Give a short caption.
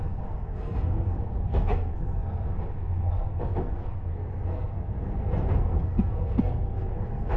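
KiHa 20-series diesel railcar running on jointed track.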